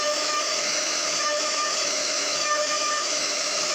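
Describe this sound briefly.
CNC router spindle running steadily with a high whine as its bit cuts grooves in wood, over a hiss of cutting.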